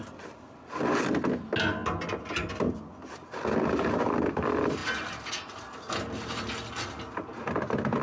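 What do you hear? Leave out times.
Charcoal being rummaged and shifted by hand in the steel charcoal basket of a drum smoker: irregular clattering and scraping of coals, with knocks of metal as the cooking grate is lifted off.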